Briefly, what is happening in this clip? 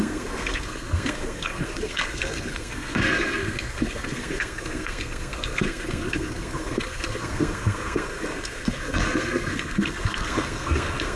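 Water gurgling and sloshing, heard from underwater.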